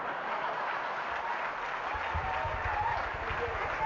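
Audience applause, a steady clatter of many hands clapping, with a faint voice coming in near the end.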